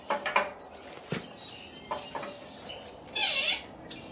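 Sharp metallic clicks and knocks from lowering an engine on a shop crane into a vehicle chassis, several in the first two and a half seconds. About three and a half seconds in comes a short squeal that dips and then rises in pitch.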